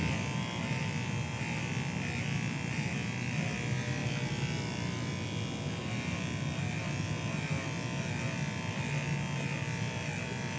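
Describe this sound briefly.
Electric hair clippers running with a steady buzz while cutting hair.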